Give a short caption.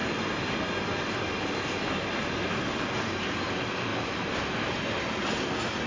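Container flat wagons of a long intermodal freight train rolling past, a steady rolling noise of wheels on rails with a few sharp clicks from the wheels over rail joints.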